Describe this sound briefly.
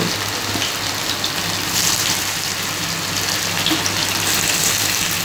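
Masala-coated chicken pieces sizzling as they fry in hot oil in a frying pan. The sizzle swells several times as more pieces go into the oil.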